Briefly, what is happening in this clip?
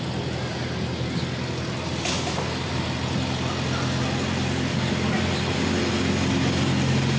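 A motor vehicle's engine running with a steady low hum.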